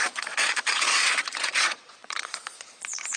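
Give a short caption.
Crinkling and rustling of a plastic food pouch as it is handled and squeezed, in loud crackly bursts with a few sharp clicks, while curry is spooned out of it. Birds chirp faintly underneath.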